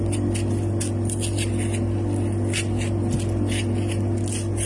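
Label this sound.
vegetable scraping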